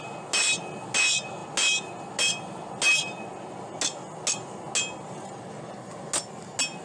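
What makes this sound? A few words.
hammer on anvil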